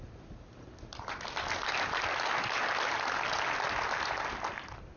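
Audience applauding, starting about a second in, swelling, and fading out near the end.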